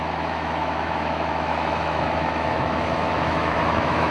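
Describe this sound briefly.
Steyr CVT 130 tractor's diesel engine pulling hard at a steady pitch while ploughing.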